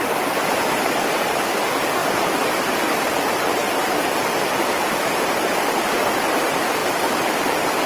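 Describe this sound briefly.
Flowing water rushing steadily and evenly, with no breaks or separate splashes.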